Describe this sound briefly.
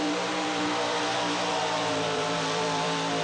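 Pro stock two-wheel-drive pulling truck's unblown engine held at full throttle on one steady high note while pulling the sled.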